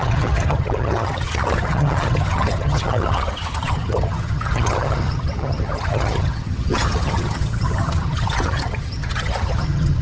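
Irregular small clicks and rustling, with two dull low thumps, as of gear being handled close by.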